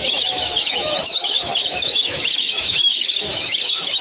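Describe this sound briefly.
Many caged finches and lovebirds chirping and squeaking at once: a dense, unbroken high twittering.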